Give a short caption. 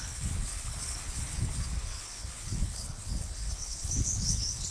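Hands scooping and mixing loose soil and manure in a planting pit.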